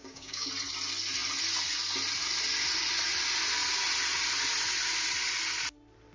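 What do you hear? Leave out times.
Marinated chicken sizzling in hot mustard oil as it is tipped and scraped from a bowl into the pot. A few spoon scrapes come first.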